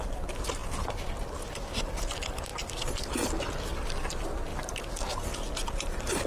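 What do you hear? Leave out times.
Close-up eating sounds: wet chewing and biting of sauced shrimp, with scattered sharp crunches and clicks at irregular moments.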